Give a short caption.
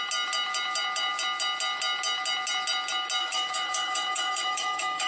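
Mechanical level-crossing bells start ringing abruptly, several bells struck in a rapid, even clatter.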